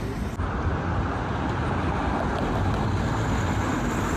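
Road traffic passing: a steady rumble of cars.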